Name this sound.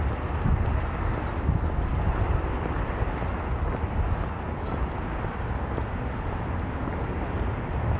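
wind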